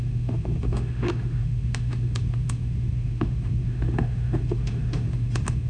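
Small algebra tiles clicking and tapping faintly as they are picked up and set down one by one on a dry-erase board: irregular light clicks over a low steady hum.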